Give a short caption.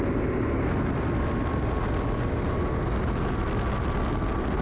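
Racing kart at full race pace heard from the driver's helmet: the Sodi kart's engine climbs and falls in pitch as the driver accelerates out of and lifts for corners, over a constant rush of wind on the chin-mounted camera.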